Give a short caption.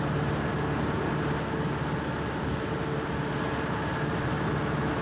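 Kubota M6040 SU tractor's four-cylinder diesel engine running steadily as the tractor drives along a field track, heard up close from the driver's platform.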